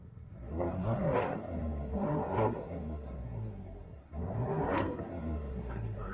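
2021 Ford F-150's 3.5 L EcoBoost twin-turbo V6, exhausting through an X-pipe and straight-piped duals, free-revving three times, each rev rising and falling in pitch. The first two come close together; the third starts sharply about four seconds in.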